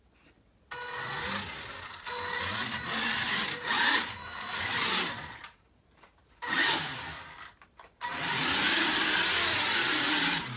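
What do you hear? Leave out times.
Battery-powered 1:18 Carrera Profi RC Red Bull NX2 car driving on a laminate floor.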